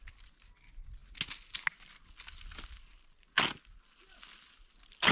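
Four sharp knocks, one to two seconds apart, the loudest near the end.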